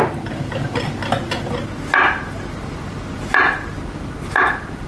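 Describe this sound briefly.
A metal whisk ticking rapidly against a glass mixing bowl as batter is stirred.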